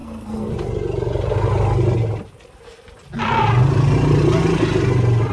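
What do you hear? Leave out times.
African elephant roaring loudly during a charge.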